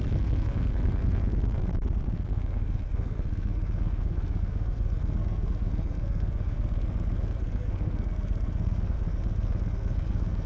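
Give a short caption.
Motorcycle engine running close to the microphone, low and steady.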